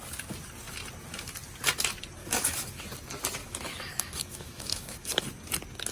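Rummaging through boxes of packaged goods: plastic packaging crinkling and cardboard rustling. There are irregular short crackles and knocks, the sharpest about one and a half seconds in and again near the end.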